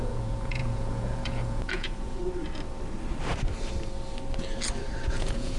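A few small, sharp metallic clicks at irregular intervals as snap pins and small parts are worked off a sewing machine bracket, over a steady low hum.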